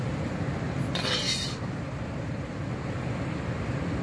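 Steady low rumble of a commercial kitchen's range and ventilation. About a second in, a steel ladle scrapes and clinks briefly against a ceramic plate as food is served onto it.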